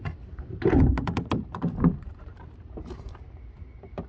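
Ram ProMaster van's passenger door unlatching and swinging open: a clunk about a second in, then a quick run of rattling clicks and a few softer knocks.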